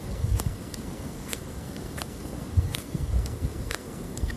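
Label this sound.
ferro rod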